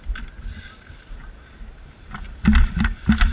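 Footsteps and jostling gear of a player moving on foot, picked up by a body-worn camera: soft, steady footfalls at first, then louder, heavier thuds and rattling knocks for the last second and a half.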